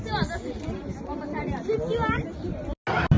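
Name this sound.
speech, aircraft engine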